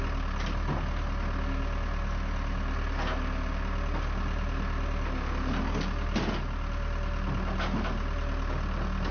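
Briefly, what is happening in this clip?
Case 60XT skid steer's diesel engine running steadily close by while it works its loader bucket.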